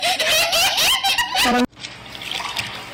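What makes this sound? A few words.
chimpanzee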